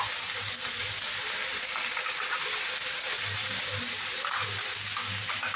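Chopped onions and curry leaves frying in oil in a non-stick pan, with a lump of ground masala paste just added: a steady sizzling hiss with scattered small crackles.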